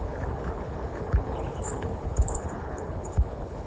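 Footsteps on a gravel road: soft, dull steps about once a second over a low, steady background rumble.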